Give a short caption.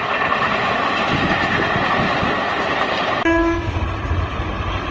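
Indian Railways express train, hauled by an electric locomotive, passing at full speed.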